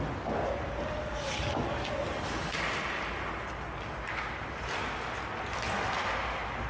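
Ice hockey play in front of the goal: skate blades scraping the ice and sticks and puck clacking. The loudest is a sharp knock about one and a half seconds in, with further scrapes and clacks about two and a half, four and a half and five and a half seconds in.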